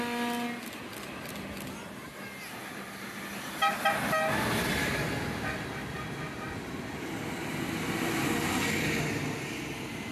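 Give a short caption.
Tractor engines running as the tractors drive past one after another.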